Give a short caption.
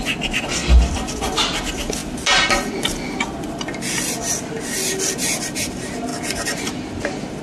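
Graphite pencil scratching on paper in many short, quick strokes while sketching and hatching a drawing, faint.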